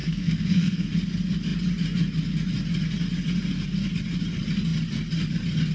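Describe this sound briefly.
Boat engines running steadily inside a concrete canal tunnel.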